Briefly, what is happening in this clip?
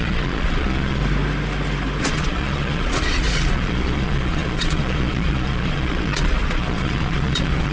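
Ballpoint pen strokes and short taps on a paper notebook while a pattern is drawn and dimensioned, a dozen light clicks spread irregularly. A steady low hum runs underneath.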